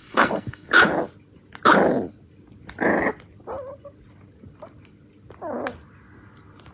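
Small black-and-white puppy barking at a TV remote: four sharp yaps in the first three seconds, the second one the loudest, then a couple of quieter growls.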